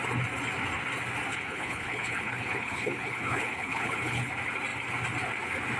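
Diesel-driven mobile corn sheller running under load, a steady, unbroken drone of engine and threshing drum as corn is fed in and shelled.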